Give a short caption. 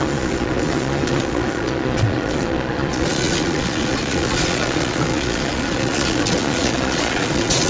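Dishwashing at a stainless steel sink: a black air-fryer basket is handled and scrubbed with a few sharp knocks against the sink.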